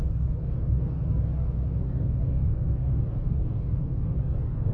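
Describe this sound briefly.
Semi-truck's diesel engine droning steadily with tyre and road noise, heard inside the cab at steady highway speed while hauling a heavy excavator load on a lowboy trailer.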